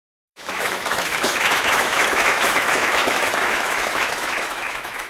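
Audience applauding. It starts suddenly about half a second in and tapers off near the end.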